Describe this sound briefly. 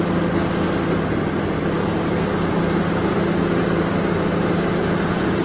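Komatsu D68ESS crawler bulldozer's diesel engine running steadily as the machine works.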